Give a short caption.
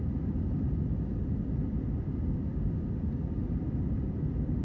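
Airbus A321 takeoff heard from inside the cabin. The engines at takeoff power make a loud, steady rumble with faint steady whining tones above it, through the roll down the runway and the lift-off.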